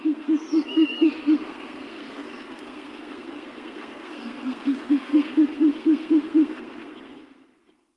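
Owl hooting: two rapid runs of low, even hoots at about five a second, the second run starting about four and a half seconds in, over a steady background hiss. A few faint high chirps from a small bird come about half a second in, and the sound cuts off near the end.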